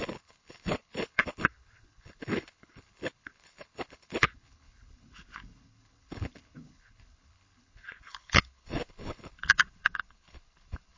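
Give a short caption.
Irregular sharp clicks and knocks heard under water through a submerged camera, with faint low rumbling between them.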